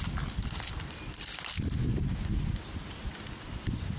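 Wind buffeting the microphone in gusts, the strongest a couple of seconds in. Thin plastic packaging crinkles under the hands in the first couple of seconds.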